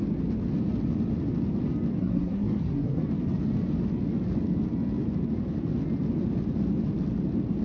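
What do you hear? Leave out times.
Cabin noise of a Boeing 737-800 on its takeoff roll, heard from a window seat: its CFM56-7B engines at takeoff thrust and the wheels rolling on the runway make a steady, deep rumble.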